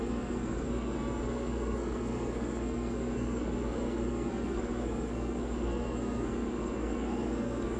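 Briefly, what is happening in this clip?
A steady machine hum with several fixed pitches over a low rumble and a faint high whine, unchanging throughout.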